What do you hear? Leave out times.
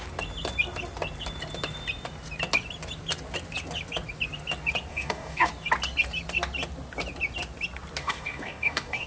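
A small flock of young chickens calling as they feed, with a steady stream of short, high peeps. Light clicks of beaks pecking at the feed dish are scattered through it.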